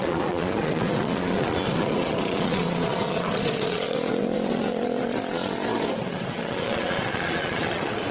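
Busy street noise with vehicle engines running. A louder, pitched engine-like sound stands out from about three to five and a half seconds in.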